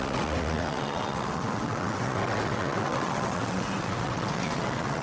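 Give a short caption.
Street traffic.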